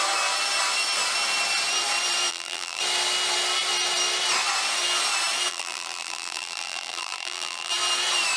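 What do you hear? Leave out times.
Bosch EasyCut 12 cordless 12-volt nanoblade saw running continuously as it cuts through a block of wood.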